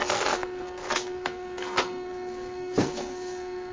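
Plastic action-figure packaging being handled and pulled apart: a crinkling rustle just after the start, then three sharp plastic clicks about a second apart. A steady hum runs underneath.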